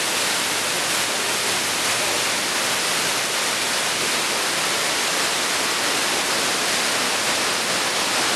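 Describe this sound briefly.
Water pouring down an artificial rock waterfall into a swimming pool, a steady loud rushing.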